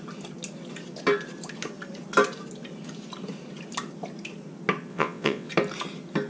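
Wooden spoon stirring water and coconut milk in a metal saucepan: scattered light knocks and scrapes of the spoon against the pan, coming more often near the end.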